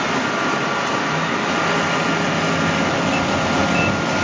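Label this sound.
combine harvester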